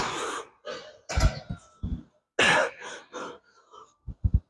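A man coughing and breathing out hard in three noisy bursts over about three seconds, followed by two short low knocks.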